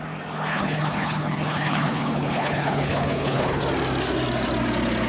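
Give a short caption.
Westland Lysander IIIA's nine-cylinder Bristol Mercury radial engine and propeller in a flypast.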